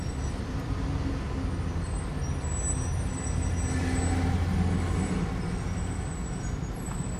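Road traffic heard from a car in a queue of stopped vehicles: a steady low engine rumble with trucks close by. A brief louder spike comes about three seconds in.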